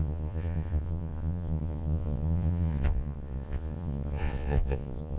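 Low wind rumble on the microphone over a steady motor hum, with a few short knocks.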